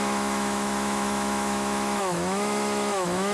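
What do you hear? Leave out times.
Hitachi CS33EDTP 32 cc two-stroke top-handle chainsaw idling.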